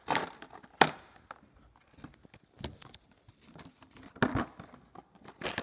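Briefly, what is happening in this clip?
Small hard-plastic animal figurines being worked out of their clear plastic tube.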